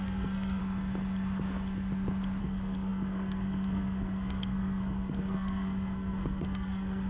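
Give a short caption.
A steady low hum on one unchanging pitch, with scattered light clicks and ticks over it.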